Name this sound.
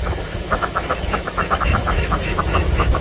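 duck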